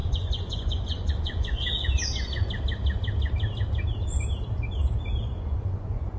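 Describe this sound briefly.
Several songbirds singing, with rapid repeated trills and short falling whistles that overlap one another, over a steady low rumble.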